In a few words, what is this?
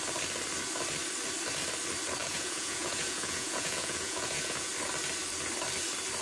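hand mixer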